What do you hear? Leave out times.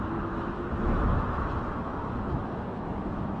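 Road traffic with a steady low rumble of wind on the microphone; several vehicles swell and fade as they pass.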